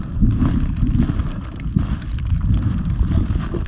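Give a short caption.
A person walking through snow and dry grass and brush, with steady footfalls and rustling, and wind buffeting the microphone.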